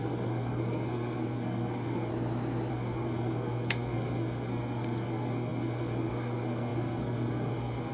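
Steady low mechanical hum in the room, with one small sharp click about three and a half seconds in as needle-nose pliers crimp a stainless steel wire onto steel mesh.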